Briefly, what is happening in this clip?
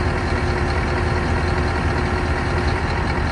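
Scania R560 V8 diesel engine running steadily at idle while it drives the hydraulics of the JOAB hooklift arm, which is moving.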